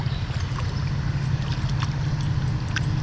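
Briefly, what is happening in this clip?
River water trickling and splashing over a steady low rush.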